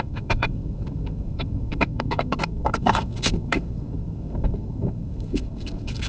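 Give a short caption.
Small plastic parts being handled: a run of sharp clicks and taps.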